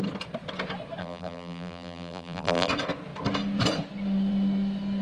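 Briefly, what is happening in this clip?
Crawler excavator's diesel engine running steadily while its steel bucket scrapes and knocks against slabs of broken asphalt, breaking up and lifting the old road surface.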